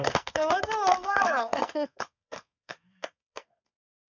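An excited voice speaking and laughing, then about five single hand claps, roughly three a second, in the second half.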